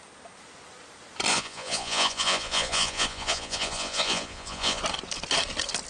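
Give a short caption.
A pointed tool scratching and twisting into a small wooden board to mark a hole in its centre.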